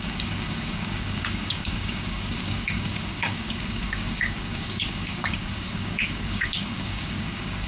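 Battered, meat-stuffed chillies deep-frying in a wok of hot oil: a steady low bubbling with scattered sharp pops and crackles, one or two a second.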